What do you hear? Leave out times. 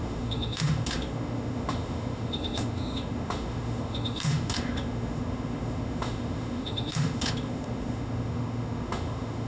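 Orion pulse arc dental welder firing onto a cobalt-chrome dental bridge.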